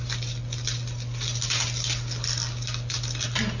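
Plastic cling wrap crinkling and crackling in a string of short, irregular rustles as it is stretched over plates of food, over a steady low hum.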